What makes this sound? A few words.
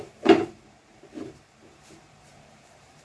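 dough handling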